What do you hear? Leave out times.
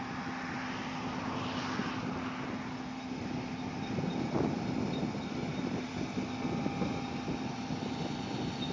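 John Deere S780i tracked combine harvester running while combining wheat: a steady engine and machinery drone with a held hum.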